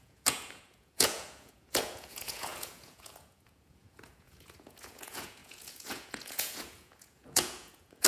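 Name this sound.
slime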